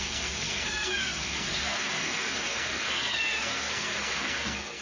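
Cat mewing twice, two short, high, thin calls that fall in pitch, about a second in and again just after three seconds, over a steady rush of water.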